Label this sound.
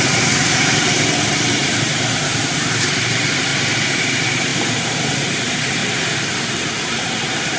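engine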